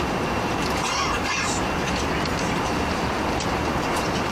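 Steady rush of airflow and engine noise inside an Airbus A380-800 cabin, with the wing flaps extended. Scattered small rattles, and two short louder bursts of noise about one to one and a half seconds in.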